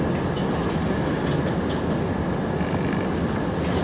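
Steady low room rumble with a few faint, scattered clicks.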